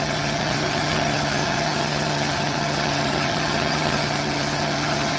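Diesel engine of a portable bandsaw mill running steadily at a constant speed.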